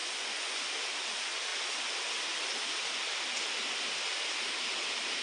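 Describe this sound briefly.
Heavy rain falling steadily on the leaves of trees: an even hiss that does not let up.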